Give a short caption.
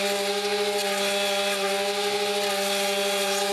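STIHL brushcutter engine running at a high, steady speed while its nylon line head mows grass.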